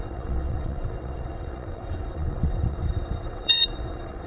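Steady low rumble of traffic and road noise heard from a moving bicycle, with one short, sharp, high-pitched beep about three-quarters of the way through, the loudest sound.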